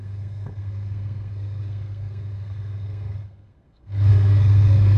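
Static from a 433 MHz radio receiver module played through a small speaker: a steady hiss over a strong low hum, with no transmission being received. This is how noisy the module really is. The noise cuts out for about half a second around three and a half seconds in, then comes back louder.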